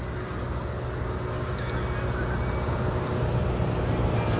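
Mid-engine C8 Corvette's V8 running at a slow crawl, a steady low engine rumble.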